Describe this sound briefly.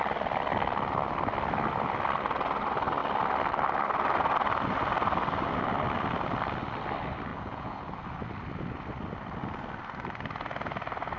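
Helicopter coming in to land on snow and then running on the ground with its rotors turning at full speed.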